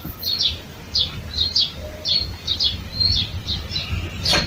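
Small birds chirping: a quick, continuous run of short high chirps, several a second, with a short whistled note now and then, over a faint low rumble. One brief click comes near the end.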